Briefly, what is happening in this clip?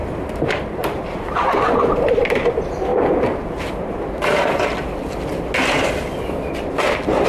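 Shovel scraping and scooping soil on a concrete path: several short scrapes, with scattered knocks in between.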